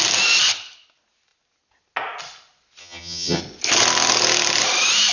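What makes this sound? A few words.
power tool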